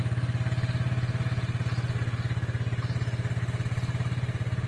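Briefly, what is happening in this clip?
ATV engine running at a steady low speed while it tows a wheeled wooden deer stand across a field.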